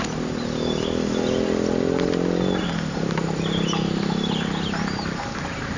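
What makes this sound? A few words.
bird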